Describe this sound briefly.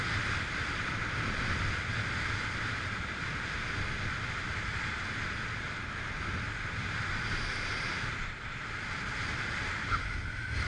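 Skis running over a groomed piste, a steady hiss and low rumble of edges on packed snow mixed with wind rushing over the microphone of the skier's own camera.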